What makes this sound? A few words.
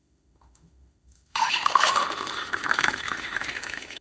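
pouring liquid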